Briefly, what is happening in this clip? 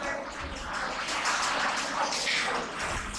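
Indistinct background murmur of faint voices over steady room noise, with no clear words.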